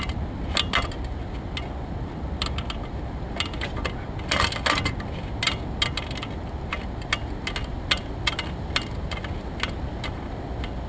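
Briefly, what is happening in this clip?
Wind rumbling steadily on the microphone, with scattered sharp clicks and small metallic rattles coming irregularly, several in quick clusters.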